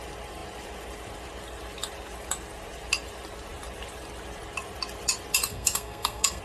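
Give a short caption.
Squid and vegetables sizzling gently in sauce in a frying pan while being stirred, with scattered sharp clicks and knocks of utensils against the pan, in small bunches.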